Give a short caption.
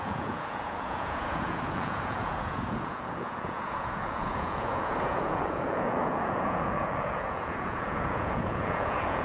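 Airbus A321-200 airliner's jet engines on landing approach: a steady jet noise.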